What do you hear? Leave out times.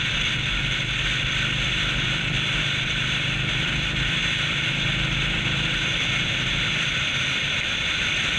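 Indian Scout V-twin motorcycle cruising at steady highway speed: a constant low engine drone under loud, even wind and road noise.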